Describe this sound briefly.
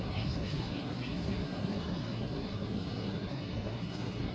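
Steady wash of surf breaking on the beach.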